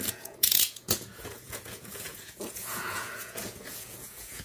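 A package being torn open by hand: a few sharp rips of tape and packaging in the first second or so, then quieter rustling and scraping as the packing is pulled about.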